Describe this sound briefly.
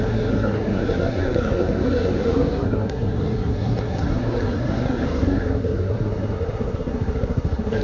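Yamaha Grizzly 700 ATV's single-cylinder engine running while riding, its pitch rising and falling a little with the throttle. It runs very well after standing for about two months.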